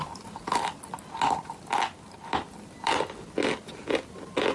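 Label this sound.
chalk chewing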